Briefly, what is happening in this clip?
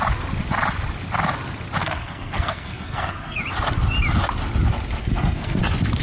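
Holsteiner gelding cantering on sand arena footing.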